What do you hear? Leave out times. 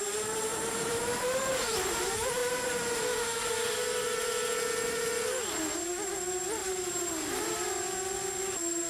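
Brushless motors of an Emax Nighthawk 250 FPV quadcopter whining in flight, the pitch swooping up and down again and again with the throttle.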